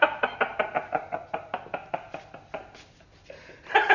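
A man's long staccato stage laugh, a pitched 'ha-ha-ha' at about five pulses a second. It trails off about three seconds in, then breaks out loudly again near the end.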